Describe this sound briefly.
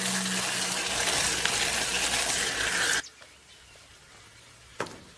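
Water running or pouring steadily.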